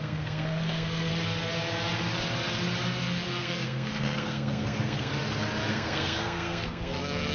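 A pack of front-wheel-drive ecostock cars racing on a dirt oval, several engines at high revs at once. Their overlapping engine notes rise and fall as the cars pass.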